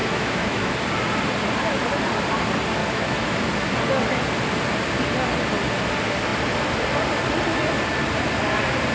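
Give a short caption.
Steady background hubbub in an aquarium hall: indistinct voices of visitors over a constant rushing noise.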